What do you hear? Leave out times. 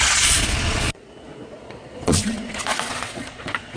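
A car tyre crushing objects. First a loud crackling crunch as a mesh bag of gel water beads is squashed and the beads pop out.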